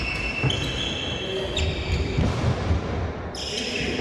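Badminton play on an indoor court: shoes squeaking in short high tones on the floor, with several sharp knocks of rackets hitting the shuttlecock and of feet landing.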